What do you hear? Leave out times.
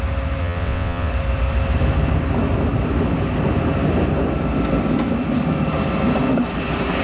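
Captrain locomotive passing slowly close by, its machinery humming steadily with a few held tones and its wheels clacking over the rails.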